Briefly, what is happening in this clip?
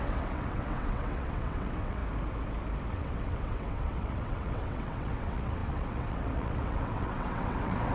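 Single-deck bus idling at a stop, a steady low rumble, while road traffic goes by.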